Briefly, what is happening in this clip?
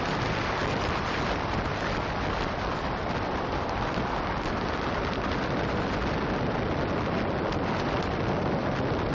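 Wind buffeting the microphone on the open deck of a ship under way.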